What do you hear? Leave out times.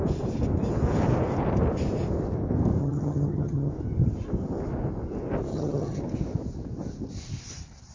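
Gusting wind buffeting the microphone.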